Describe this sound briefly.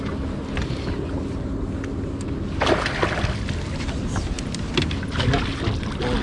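Wind and water lapping against the hull of an aluminium bass boat, under a faint steady hum.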